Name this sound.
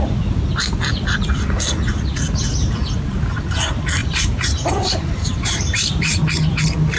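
cat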